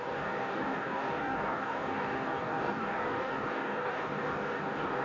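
Steady running noise of workshop machinery, a machine tool boring out a locomotive cylinder casting, with a faint steady hum through it; the noise grows a little fuller just after the start.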